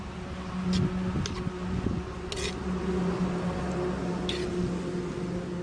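Steel ladle stirring chopped bottle gourd, tomato and onion in a clay pot, with a few short scrapes of the ladle against the pot, over a steady low hum.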